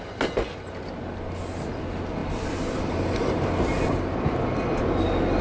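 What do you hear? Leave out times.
MBTA commuter rail coaches rolling past, their wheels clacking irregularly over the rail joints.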